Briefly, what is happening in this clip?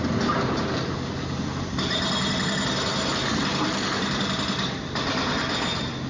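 SANY crawler excavator working a pile of blasted rock: its diesel engine runs with a steady low hum under load while the steel bucket scrapes and grinds through the broken stone. The grinding comes in spells and eases briefly a couple of times.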